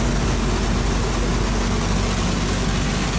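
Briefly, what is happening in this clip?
Tea colour sorting machine running: a steady, loud hiss of air and machinery over a low, even hum.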